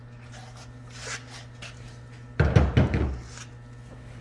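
A corded heat gun set down with a few dull clunks about two and a half seconds in, over a steady low hum.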